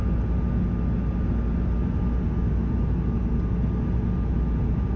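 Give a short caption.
Steady in-flight cabin noise of a Bombardier CRJ-200: the drone of its two rear-mounted General Electric CF34 turbofans and the rush of air past the fuselage, a deep rumble with a few steady hum tones running through it.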